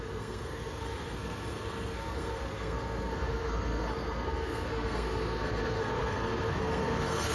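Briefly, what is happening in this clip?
Air-conditioned diesel railcar train pulling into a station and stopping, its running growing louder as it comes alongside.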